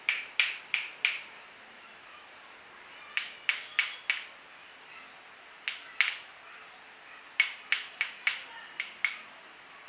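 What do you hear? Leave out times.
Light hammer taps driving a permanent magnet into its slot in an e-rickshaw motor's rotor core, seating it so that it grips firmly in place. The taps come in quick bursts of three to six, each a sharp tap with a short bright ring.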